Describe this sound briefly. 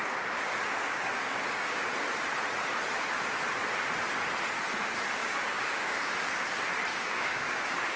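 Audience applauding at the close of a live performance: the clapping breaks out all at once and goes on steadily.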